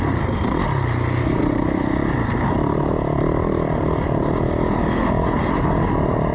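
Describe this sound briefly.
Enduro dirt bike engine running hard, its pitch rising and falling with the throttle as it accelerates and backs off.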